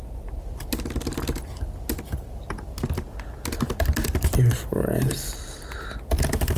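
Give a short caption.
Computer keyboard being typed on, fast runs of key clicks broken by short pauses.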